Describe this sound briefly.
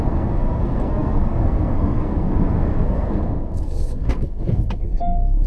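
Car's engine and road noise heard from inside the cabin.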